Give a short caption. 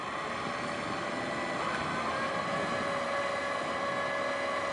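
Kubota farm tractor's diesel engine working under heavy load as the tractor spins its wheels, stuck in deep mud.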